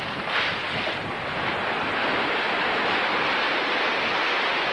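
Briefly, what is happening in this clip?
Sea surf washing and rushing, swelling and ebbing.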